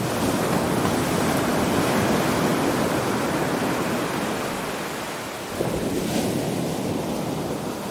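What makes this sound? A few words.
ocean waves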